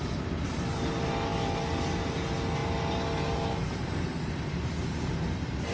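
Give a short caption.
Union Pacific SD70ACE 8392's Nathan K5LLA five-chime air horn sounding four long blasts.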